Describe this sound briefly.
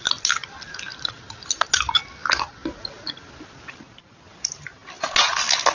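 Close-miked eating sounds: sweets being crunched and chewed in several loud bursts of cracking and wet mouth noise, with quieter gaps between.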